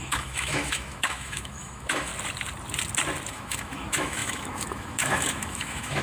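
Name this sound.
hoe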